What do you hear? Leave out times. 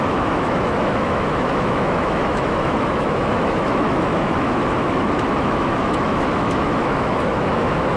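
A tractor engine running steadily.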